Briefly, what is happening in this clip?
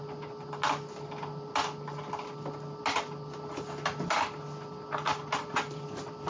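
Plastic snap-clips of a TV's LED backlight diffuser frame clicking loose one after another as the frame is pried off the screen: irregular sharp clicks and snaps, a few louder ones, over a faint steady hum.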